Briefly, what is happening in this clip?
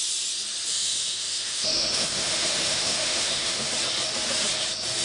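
Belt grinder running while knife handle scales are ground against the abrasive belt: a steady motor hum under the hiss of the belt on the material. The tone changes abruptly several times as different shots are cut together.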